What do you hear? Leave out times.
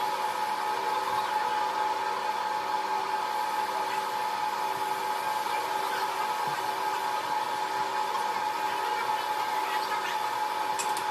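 Metal lathe running with a four-bladed cast ship propeller spinning on it.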